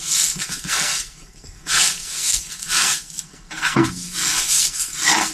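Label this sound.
scraping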